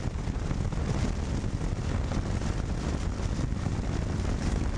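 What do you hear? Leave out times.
Steady wind rush buffeting the microphone of a camera mounted on a moving cruiser motorcycle, loudest low down, with the bike's running and road noise mixed in.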